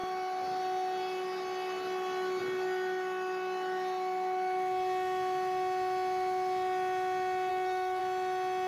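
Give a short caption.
A train horn sounding one loud, steady, single-pitched note. It gives a short toot.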